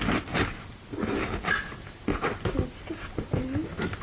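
Cardboard shipping box being opened by hand: rustling and scraping of the flaps with sharp taps and knocks on the cardboard, the loudest about three and a half seconds in, followed by a short whine.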